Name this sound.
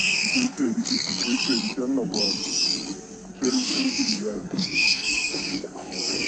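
animal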